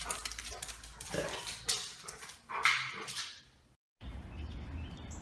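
Great Pyrenees vocalizing in a string of short barks and whines. The calls stop about four seconds in and give way to a steady outdoor background hiss.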